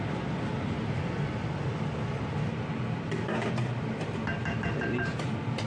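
A steady low hum, then, from a little past halfway, sharp knocks and a quick run of clicks as a utensil strikes a stainless steel saucepan while mashed potato is scraped out of it, the metal ringing briefly.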